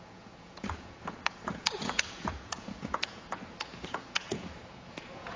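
Table tennis rally: the ball clicks sharply off the rackets and table in quick succession, about a dozen and a half hits over nearly four seconds. Applause starts up near the end once the point is won.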